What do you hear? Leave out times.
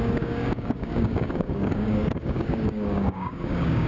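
Race car engine heard from inside the open cockpit, running hard under racing load.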